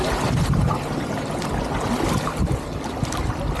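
Kayaks being paddled: water sloshing, splashing and trickling around the hulls and paddle blades, with strong low rumbling buffets in the first second.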